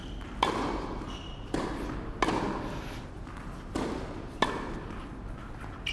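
Tennis rally: a ball hit back and forth with rackets, about six sharp pops roughly a second apart, echoing in a large indoor court.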